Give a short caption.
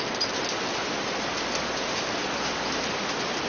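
A Maltese puppy humping its plush dog bed: faint movement sounds with three short clusters of light, high-pitched clicks, over a steady hiss.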